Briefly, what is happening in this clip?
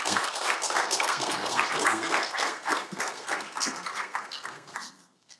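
Audience applauding in a large hall.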